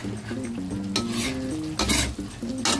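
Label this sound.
stirring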